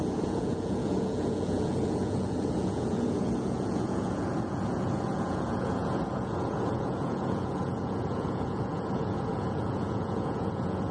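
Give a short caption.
Steady drone of a Cessna 208B Grand Caravan's turboprop engine and propeller, heard from inside the cockpit, with a constant hum under broad rushing noise.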